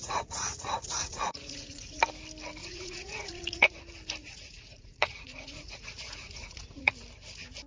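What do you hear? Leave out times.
Hands washing whole hilsa fish in water.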